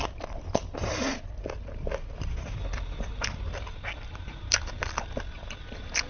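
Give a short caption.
Close-miked eating by hand: crisp bites into lettuce-wrapped rice and chewing, with frequent sharp crunches and wet squelches of fingers mixing rice into dal.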